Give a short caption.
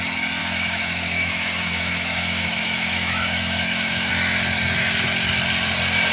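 Motorized backpack crop sprayer running steadily: a small engine drone with the hiss of the spray mist over it. The sound grows gradually louder.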